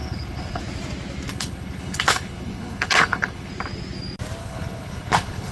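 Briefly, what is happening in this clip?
A steady low hum, like a motor running, with about five sharp knocks at uneven intervals.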